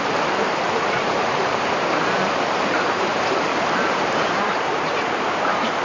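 Rushing water of a fast, muddy stream pouring over rocky rapids, a steady even rush.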